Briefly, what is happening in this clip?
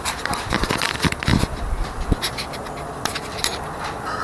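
Handling noise from a camera being moved about.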